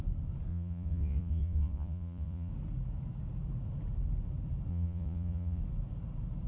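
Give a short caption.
Car driving slowly on a rough, patched asphalt road, heard from inside the cabin: a steady low rumble of engine and tyres, with faint clicks and rattles now and then.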